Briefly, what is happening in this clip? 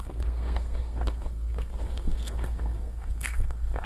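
A person chewing a mouthful of sope close to a clip-on microphone, with irregular mouth clicks throughout.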